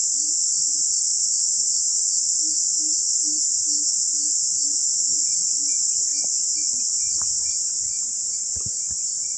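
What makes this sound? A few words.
insects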